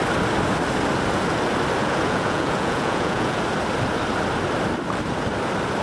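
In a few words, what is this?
jet engine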